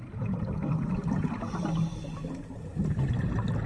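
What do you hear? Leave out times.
Water and air bubbles heard underwater through an action-camera housing.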